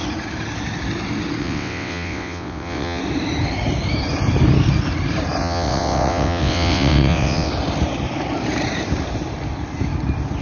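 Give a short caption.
Electric motors of radio-controlled toy cars whining, rising and falling in pitch several times as the cars speed up and slow down, over a steady noisy rumble.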